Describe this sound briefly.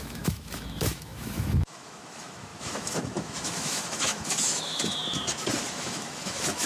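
Plastic bag crinkling and sharp knocks of objects being handled in a car boot's underfloor tray.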